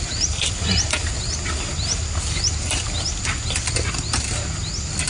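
Outdoor forest ambience: a short rising chirp repeated about twice a second over a steady high thin tone, with a low rumble underneath and scattered sharp ticks, the loudest about a second in.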